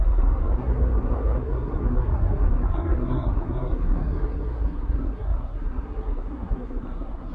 ratingen, kaiserswertherstr, feldweg
flugzeugüberflug an freiem feld, nahe autobahn 52, morgens
soundmap nrw:
social ambiences/ listen to the people - in & outdoor nearfield recordings